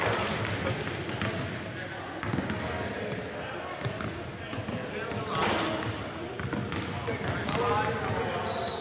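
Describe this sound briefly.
Basketball bouncing on a hardwood gym floor at irregular moments, with indistinct voices talking throughout in a large gymnasium.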